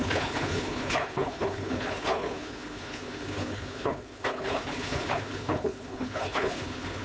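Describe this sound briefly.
Front-loading washing machine running, its drum turning with a steady motor hum.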